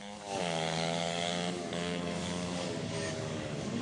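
Dirt bike engine running, its pitch dropping about half a second in and then holding steady.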